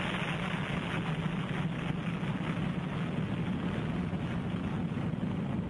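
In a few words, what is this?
rocket engine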